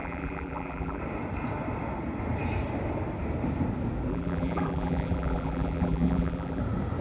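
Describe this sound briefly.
Yokohama Municipal Subway Green Line linear-motor train pulling into the station: wheels rumbling on the rails, with a steady whine from the drive.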